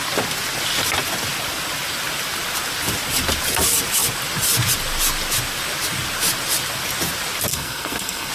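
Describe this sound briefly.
Thin split-bamboo strips clicking, knocking and scraping against the bamboo rails as they are woven in and out of a wall frame. Irregular sharp clicks and short scrapes come over a steady faint hiss.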